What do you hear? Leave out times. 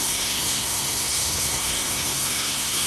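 Faucet water running steadily into a sink full of soap suds as soaked sponges are squeezed and rinsed under it by hand, with a few faint soft squishes over the hiss of the water.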